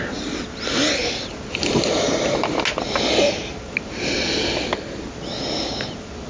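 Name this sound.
breathing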